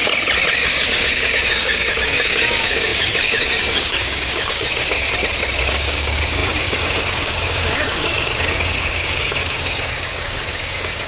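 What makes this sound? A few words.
RC truck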